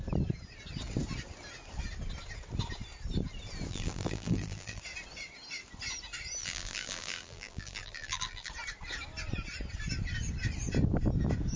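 A flock of pheasants in a pen, with wings flapping and many short, high chirping calls. Low rumbles underneath grow louder near the end.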